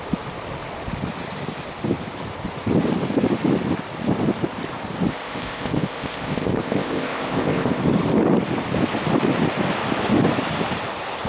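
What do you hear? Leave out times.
Wind gusting on the microphone in irregular swells, over the wash of sea waves breaking on rocks.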